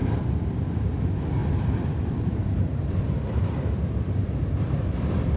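Freight train of tank cars rolling past over a steel drawbridge: a steady low rumble, mixed with wind on the microphone.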